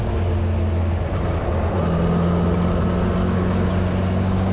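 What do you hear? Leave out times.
Yamaha inline-four motorcycle engine under way.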